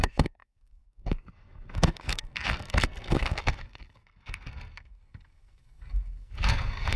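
Branches and twigs scraping, cracking and rustling against a GoPro worn on a border collie as the dog pushes through dense undergrowth, in several bouts of sharp scrapes and cracks with short pauses between them.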